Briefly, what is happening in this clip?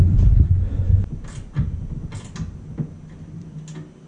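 Handling noise of someone moving about in a boat and sitting down in its seat.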